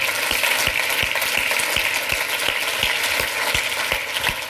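Audience applauding, with one person's loud, evenly paced hand claps close to the microphone, about three a second.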